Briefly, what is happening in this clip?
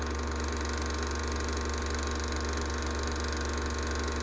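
A 16mm cine projector running: a steady mechanical whirr over a low hum.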